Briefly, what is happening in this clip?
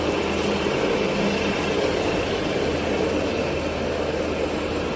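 Dahlih DL-GH950 milling machine running under power, a steady mechanical hum whose low tones shift as it runs.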